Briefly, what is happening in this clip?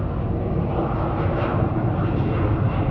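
Airbus A330 freighter's jet engines at take-off thrust: a loud, steady roar with a deep rumble.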